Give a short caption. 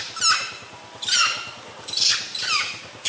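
Long-tailed macaques giving a string of short, high alarm screams, about six, each falling in pitch, at a python close by.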